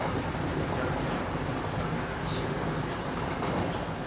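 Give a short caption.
Electric train running, heard from inside the front of the car: a steady low rumble of wheels on rails.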